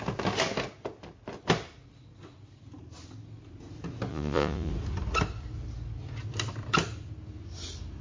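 Plastic parts of a Daikin MCK70 air purifier-humidifier clicking and knocking as the humidifying tray is pushed back in and the side panel is snapped shut. There is a cluster of clicks at the start, a sharp click just under two seconds in, and a few more sharp clicks in the second half.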